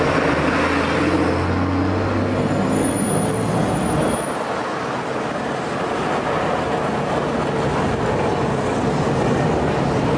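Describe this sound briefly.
Streetcars running on street-level track amid city traffic, with a steady rumble of wheels and motors and buses passing. Thin, high wheel squeals rise a few times.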